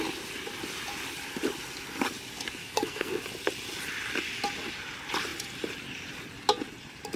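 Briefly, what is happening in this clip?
Squirrel meat sizzling in oil in an aluminium pot while it is stirred with a plastic spatula, which scrapes and knocks against the pot at irregular moments.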